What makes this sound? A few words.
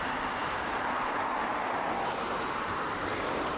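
jet airliner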